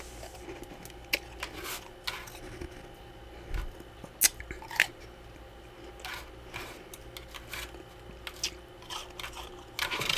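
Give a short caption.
Freezer frost crunching and crackling as chunks are broken and scraped off the frosted freezer walls by hand: irregular sharp crunches.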